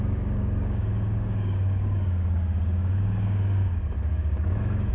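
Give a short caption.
ATV (quad bike) engine running under load off-road, its revs rising and falling.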